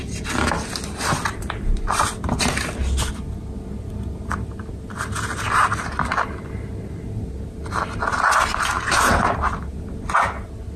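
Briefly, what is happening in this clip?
Paper instruction manual and loose printed sheets rustling and crinkling as pages are turned and handled, in irregular bursts with a few sharper snaps of paper.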